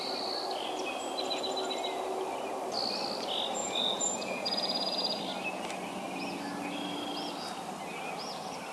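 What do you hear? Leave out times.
Songbirds singing and calling at dawn, several birds overlapping.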